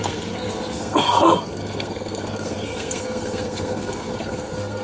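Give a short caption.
Spinning reel being cranked steadily against a bent rod as a fish is reeled in, over a constant motor hum.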